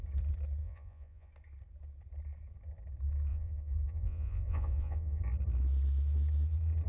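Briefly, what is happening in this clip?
Loud low rumble of bicycle tyre rolling noise and road vibration carried through a handlebar-mounted camera, strong even with a rubber sleeve on the mount.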